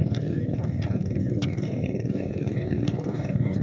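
Steady low drone of a motorized boat's engine, heard from on deck while the boat is underway, with a few faint ticks.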